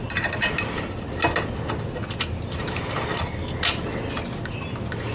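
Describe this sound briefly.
Small, irregular metallic clicks and ticks from a steel exhaust tip's clamp bolt being threaded in by hand and the tip shifting on the pipe.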